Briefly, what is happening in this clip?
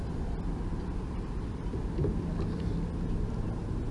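Hooked smallmouth bass splashing at the surface beside a kayak.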